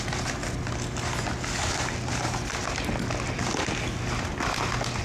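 White wrapping paper crinkling and tearing in irregular bursts as a present is unwrapped by hand.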